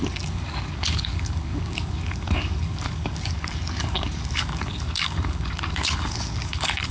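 Close-miked eating of chicken curry by hand: chewing with scattered wet clicks and smacks as a chicken piece is pulled apart with the fingers.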